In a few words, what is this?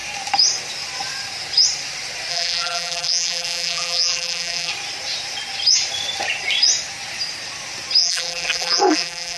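air rifle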